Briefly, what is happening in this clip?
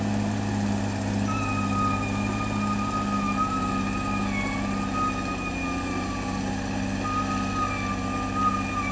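Caterpillar D6R XL bulldozer's diesel engine running while the dozer works the slope.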